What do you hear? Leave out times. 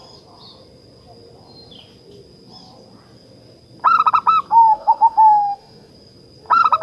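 Zebra dove (perkutut) calling.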